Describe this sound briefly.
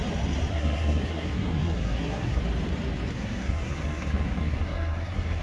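Heavy diesel vehicle engines running steadily: a continuous low rumble.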